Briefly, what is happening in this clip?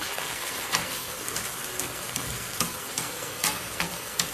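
Pork belly cubes sizzling in a caramel sauce in a nonstick frying pan while being stirred with chopsticks that click against the pan now and then.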